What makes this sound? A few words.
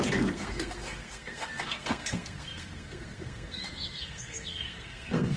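hand truck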